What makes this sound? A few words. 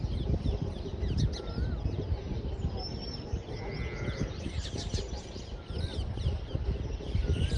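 birds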